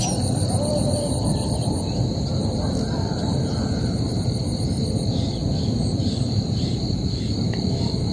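Insects chirping steadily in a rural wetland. A fast, high trill fades out about halfway through, over a low, steady background noise.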